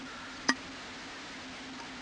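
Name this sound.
dog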